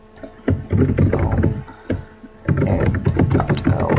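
Computer keyboard typing in two quick flurries of keystrokes, the first about half a second in and the second from near the middle almost to the end.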